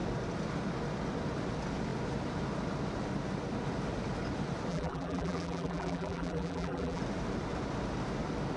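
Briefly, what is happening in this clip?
Semi truck cruising at highway speed, heard from inside the cab: a steady drone of the diesel engine mixed with tyre and road noise.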